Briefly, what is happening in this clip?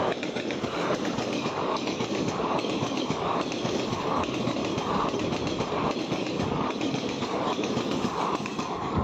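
Indian Railways WAP4 electric locomotive's horn held as it passes at speed.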